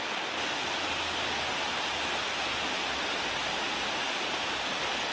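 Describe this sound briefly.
Waterfall: falling water making a steady, even rushing sound that does not change.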